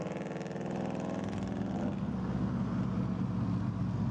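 2015 BMW S1000RR's 1000cc inline-four engine idling steadily, its low rumble growing louder and rougher about two seconds in.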